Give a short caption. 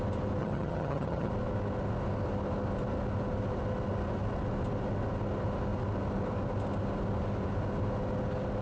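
A 2005 New Flyer D60LF articulated diesel bus with a Caterpillar engine, running steadily under way with road noise. The engine and drivetrain note holds level, neither rising nor falling.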